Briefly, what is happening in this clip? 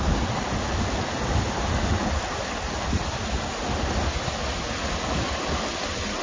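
Muddy flash-flood water rushing and churning over a road crossing, a steady loud rush of water.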